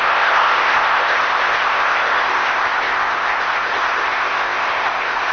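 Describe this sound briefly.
Audience applauding steadily after the climax of a speech: dense, even clapping from a large crowd.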